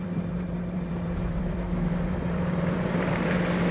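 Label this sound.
motorboat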